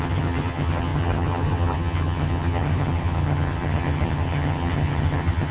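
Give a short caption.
A 2020 Freightliner Cascadia's diesel engine running steadily, heard from inside the cab as an even, unbroken low rumble.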